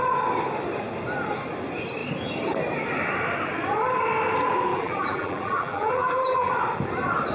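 Small birds chirping in short falling notes, repeated every second or so, over longer held mid-pitched calls.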